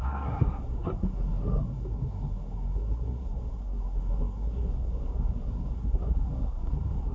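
Steady low rumble of a car's engine and tyres on the road, heard from inside the cabin through a dashcam microphone.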